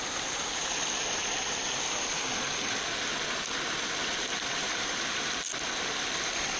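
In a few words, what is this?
ambient noise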